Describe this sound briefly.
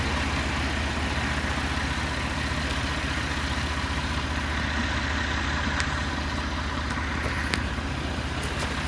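An engine running steadily, a low hum under a steady hiss, with a few faint clicks.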